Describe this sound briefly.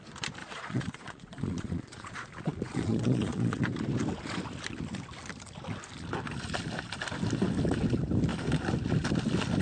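Wind buffeting the microphone and sea water sloshing against a small outrigger boat's hull, coming in uneven gusts, with scattered small knocks.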